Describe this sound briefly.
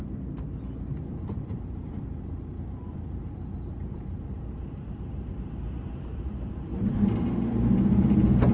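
City bus engine running steadily and fairly quietly.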